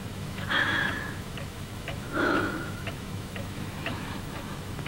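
A clock ticking faintly and steadily, with two soft breathy sounds, the first about a second in and the second about two and a half seconds in.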